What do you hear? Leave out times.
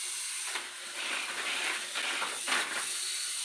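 Tamiya mini 4WD car's small electric motor switched on and running at full speed in the hand, a steady high whine with gear and wheel noise, powered by the rechargeable AA battery under test.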